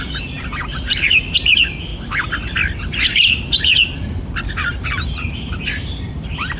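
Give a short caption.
Caged red-whiskered bulbuls singing: a continuous run of short, bright chirping phrases.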